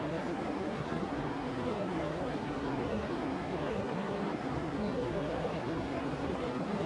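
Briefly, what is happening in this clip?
Whitewater river rapids rushing steadily, a dense even noise of fast water over rocks with no change in level.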